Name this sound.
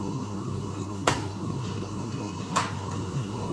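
kitchen utensils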